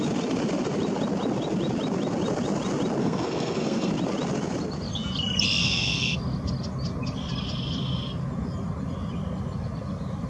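Small birds calling over steady outdoor background noise: a rapid series of faint high ticking notes in the first half, then a louder, clearer high call about five and a half seconds in and a shorter one a couple of seconds later.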